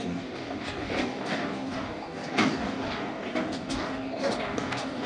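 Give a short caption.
Excursion train riding slowly on its track: wheels clacking and knocking irregularly over the rail joints, the car rattling, over a steady low hum from the train.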